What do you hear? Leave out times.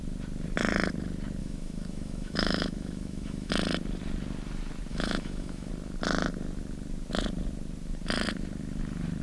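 A domestic cat purring steadily and close up.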